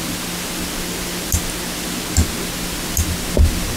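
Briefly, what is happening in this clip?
Computer mouse clicking: about ten short, irregularly spaced clicks over a faint, steady low hum.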